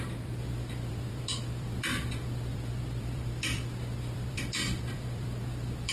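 A hand tool clicking and scraping against the metal of a Moen Posi-Temp shower valve body as it works inside the valve at the stuck cartridge shell. The clicks come irregularly, about six of them, and the loudest is about two seconds in.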